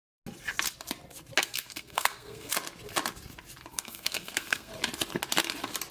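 Thin plastic protective film crackling and crinkling in quick, irregular crackles as it is peeled off the back of a new smartphone. The sound starts abruptly about half a second in and cuts off suddenly near the end.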